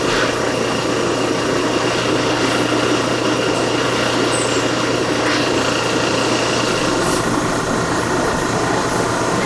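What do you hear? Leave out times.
Steady machine drone of commercial kitchen equipment.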